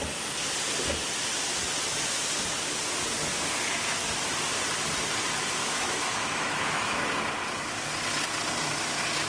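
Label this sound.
factory machinery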